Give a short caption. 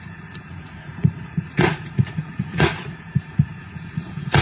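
Kitchen knife chopping a tomato on a plastic cutting board.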